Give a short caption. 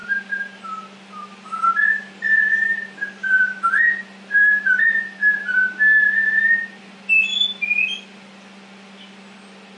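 African grey parrot whistling to itself: a run of short, clear whistled notes that wander up and down in pitch.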